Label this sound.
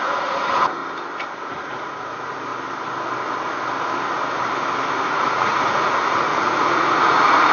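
road traffic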